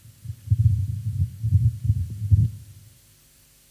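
Irregular, muffled low thumps of handling noise on a handheld microphone, dying away a little before three seconds in.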